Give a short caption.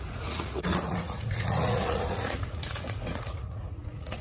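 Masking tape being peeled off a car's painted body panel and crumpled in the hand, a quiet crinkling and tearing rustle.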